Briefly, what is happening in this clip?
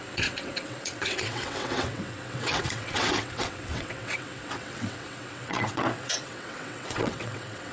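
Irregular metallic clinks, scrapes and knocks from a small three-jaw lathe chuck being handled on a wooden bench during disassembly, with a screwdriver worked inside it. A few knocks are much louder.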